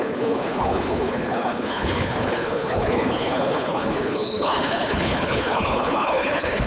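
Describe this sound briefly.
Live game sound in a basketball gym: a ball bouncing on a hardwood court, with players' and spectators' voices echoing in the hall.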